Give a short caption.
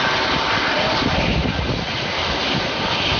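U.S. Coast Guard rescue helicopter hovering overhead at night, its rotor and turbine engine running loud and steady, with a steady whine over the rotor noise.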